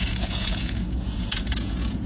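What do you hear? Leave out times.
Crunching as two deep-fried Korean corn dogs, one coated in potato cubes and one in hot Cheetos, are bitten into and chewed.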